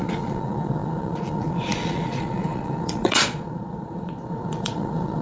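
Small scissors snipping and clicking while cutting open a leathery ball python eggshell, with one louder short sound about three seconds in, over a steady hum.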